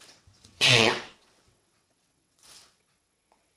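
One sudden, loud, explosive burst of breath and voice from a child about a second in, like a cough, lasting about half a second. Faint rustles and a few small clicks follow.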